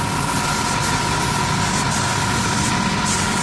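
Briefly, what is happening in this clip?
Air compressor running steadily while a paint spray gun on an air hose hisses as it sprays a wooden chair.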